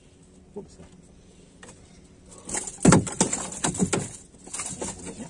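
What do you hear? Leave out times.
Knocks, thumps and metal rattles in a small boat as a caught fish is handled and lifted aboard.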